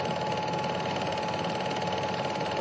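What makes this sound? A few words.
machine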